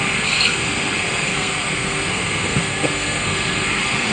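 Steady outdoor background noise, an even hiss and low hum with no clear single source, broken by a couple of faint short clicks.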